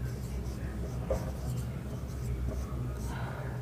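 Marker pen writing on a whiteboard: faint, uneven scratching strokes, with a light tap about a second in.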